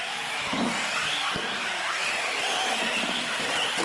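Radio-controlled UTV trucks racing on a concrete floor: their small motors whine, rising and falling in pitch with the throttle, over tyre noise. There are a few sharp knocks.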